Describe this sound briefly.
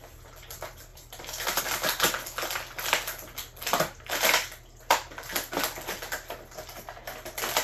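Action-figure packaging being handled and opened: plastic and cardboard rustling and crinkling in irregular bursts.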